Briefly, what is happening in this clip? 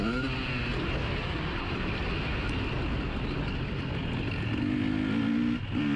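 Motocross bikes running on a dirt track. Engines rise and fall in pitch again and again over a steady din from the rest of the field as riders accelerate and ease off.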